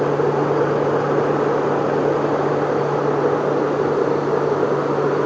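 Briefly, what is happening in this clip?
Portable diesel-fired heaters running.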